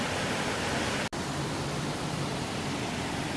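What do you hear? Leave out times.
Steady rushing of a waterfall pouring into a mountain pool.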